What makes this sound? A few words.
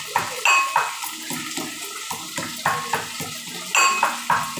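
pan stirring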